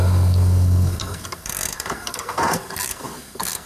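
A ratchet wrench turning the adjustment nut on a Camso UTV track's front angle-of-attack adjuster, giving uneven clicks and metal taps from about a second in. A low steady hum plays through the first second.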